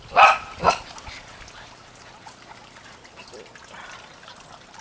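A dog barking twice, two short barks about half a second apart, near the start.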